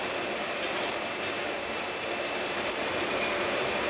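Steady roar of a glassworks furnace and its burners and fans, even and unbroken, with a few faint high tones about three seconds in.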